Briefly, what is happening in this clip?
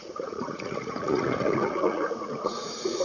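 Scuba diver breathing through a regulator, heard underwater.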